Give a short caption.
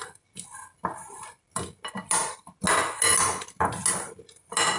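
Steel spoon stirring chopped salad in a ceramic bowl: irregular clinks and scrapes of metal against the bowl.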